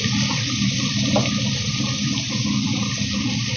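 Chopped onions frying in hot oil in an open aluminium pressure cooker, a steady sizzle.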